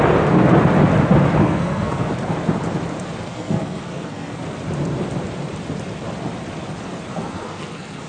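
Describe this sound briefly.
Thunderstorm.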